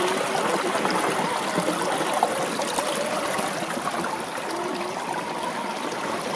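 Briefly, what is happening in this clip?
A shallow, rocky creek babbling and trickling steadily over stones.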